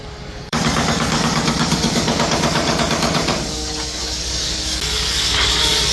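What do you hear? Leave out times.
Excavator-mounted hydraulic breaker hammering concrete in a rapid, even run of blows, over the excavator's diesel engine running.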